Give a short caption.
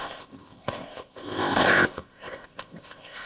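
Close-up handling noise of a phone being fixed into a makeshift head-mounted rig: several short bursts of rustling, scraping and crunching right at the microphone.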